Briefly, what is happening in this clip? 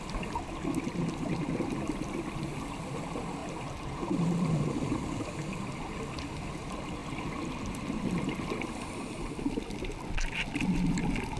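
Underwater sound of a scuba diver breathing through a regulator.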